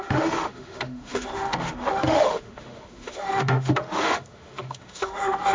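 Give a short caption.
Long metal spatula scraping and turning chicken and curd in a large metal cooking pot, in a series of irregular rasping strokes.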